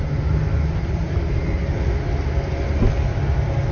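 Steady low drone of an idling engine.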